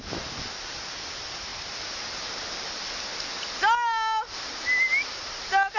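Steady rushing hiss of small waves and wind along a pebbly shoreline. About three and a half seconds in, a person's loud, drawn-out, high-pitched call that falls and then holds, followed by a short rising chirp.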